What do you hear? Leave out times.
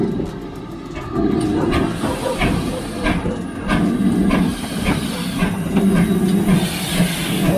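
GWR Modified Hall steam locomotive No. 6989 Wightwick Hall running slowly past at close range.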